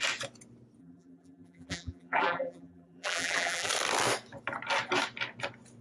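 A deck of tarot cards being shuffled by hand: rustling, slapping bursts of card on card. One longer burst lasts about a second midway, and several short ones follow near the end.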